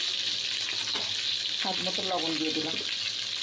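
Pointed gourd (potol) pieces sizzling steadily as they fry in oil in a nonstick pan, stirred with a spatula, just after salt has been added.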